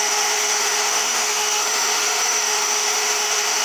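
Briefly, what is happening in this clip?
Blo Brush hot-air brush dryer running on its cool setting.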